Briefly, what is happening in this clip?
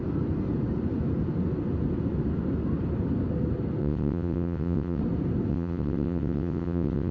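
Jet engines and rushing air heard inside the cabin of an AirAsia Airbus A320 climbing after takeoff: a loud, deep, steady noise.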